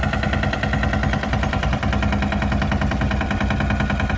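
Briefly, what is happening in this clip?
Engine of a three-wheel sanedo mini tractor running steadily with a fast, even beat.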